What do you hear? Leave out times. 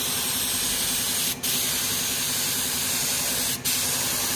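Paint spraying onto a motorcycle alloy wheel: a loud, steady hiss of spray, cut by many short pauses as the trigger is let off and pressed again.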